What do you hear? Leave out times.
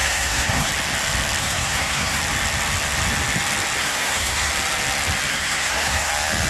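Einhell Herocco 18V brushless cordless rotary hammer drilling into reinforced concrete with an 8 mm bit, hammering steadily and without a break.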